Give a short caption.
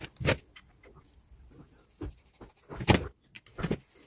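Bench-work clatter: scattered metallic clicks and knocks as an engine rear-seal plate, pliers and small loose parts are handled and set down on a workbench.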